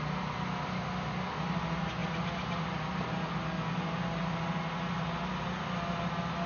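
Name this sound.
chainsaw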